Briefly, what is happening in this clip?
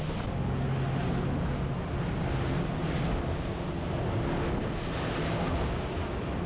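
Wind buffeting the microphone and water rushing, over the steady drone of a motorboat engine under way.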